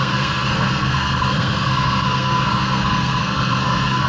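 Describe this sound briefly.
Engine-driven pressure washer running steadily with the water spray hissing.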